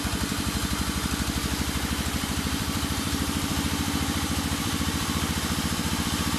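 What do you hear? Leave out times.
Vertical band sawmill running steadily while it saws a teak log, a continuous mechanical drone with the noise of the blade cutting through the wood.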